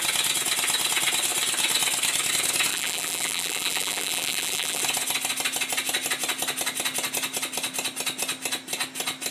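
Stuart 10H model steam engine running on test: a fast, steady stream of exhaust beats and small mechanical clatter that slows and softens over the second half, until the beats can be told apart. Its valve timing is not yet set and is still retarded, and the engine runs a little tight.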